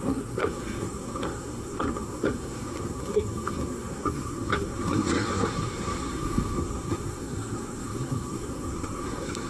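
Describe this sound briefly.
Steady low rumble on a small dive boat.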